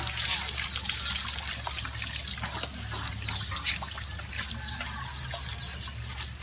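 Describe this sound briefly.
Water dripping and trickling off a freshly doused cow onto muddy ground, faint.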